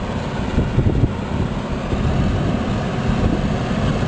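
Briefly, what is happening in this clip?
EMD diesel locomotives on an ore train sounding their air horn for a road crossing.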